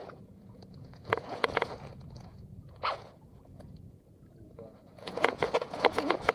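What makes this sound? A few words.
fishing reel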